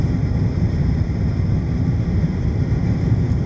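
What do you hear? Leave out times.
Steady in-cabin rumble of an Airbus A330-300 on approach, with engine and airflow noise heard from a seat over the wing with the flaps extended.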